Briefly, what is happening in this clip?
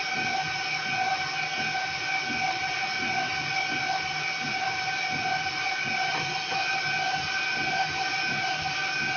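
A UV flatbed printer running while printing: a steady whine of several pitches over a hiss from its motors and fans as the print carriage moves back and forth.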